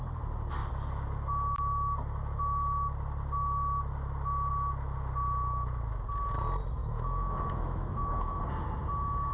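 Reverse alarm on a WhiteGMC WG roll-off truck: a steady single-pitch beep repeating about every 0.7 seconds, starting one and a half seconds in. It sounds over the truck's diesel engine running at low revs while the truck is in reverse.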